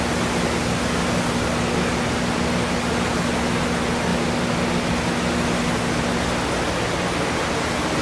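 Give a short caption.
Moyno progressive cavity pump and its electric drive motor running while recirculating water: a steady hum over an even rushing noise.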